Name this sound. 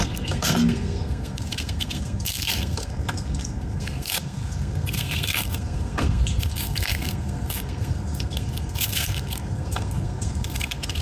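onion cutting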